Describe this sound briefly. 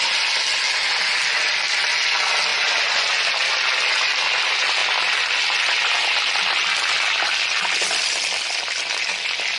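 Chopped greens frying in hot oil in a steel kadai.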